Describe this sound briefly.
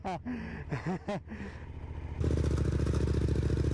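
Loaded Suzuki adventure motorcycle's engine held at steady high revs while the rear wheel spins in deep sand, the bike bogged down and being pushed.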